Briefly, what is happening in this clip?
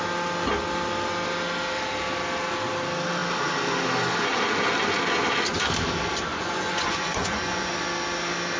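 Hydraulic salt block press running: a steady hum from its pump and motor, with a few sharp knocks.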